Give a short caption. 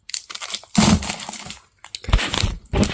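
Plastic snack packets crinkling and rustling as they are handled, in two bursts.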